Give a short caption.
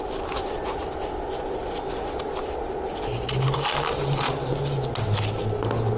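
Close-up handling of masking tape around a brake caliper's piston bore: tape crackling and tearing, with sharp ticks and scrapes of a thin metal tool against the caliper.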